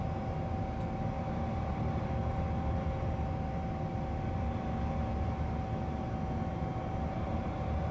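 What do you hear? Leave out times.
Inside the cabin of an Iveco Crossway 14.5 LE bus with a Voith automatic gearbox, cruising steadily at highway speed: a low, even rumble of engine and road noise with a steady whine held over it.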